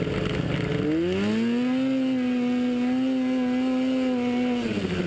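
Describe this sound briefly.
Arctic Cat snowmobile engine heard from onboard under race throttle: its note repeatedly climbs and falls as the throttle is worked.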